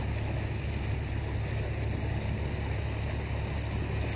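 Canal tour boat's motor running under way, a steady low hum with a haze of water and air noise over it.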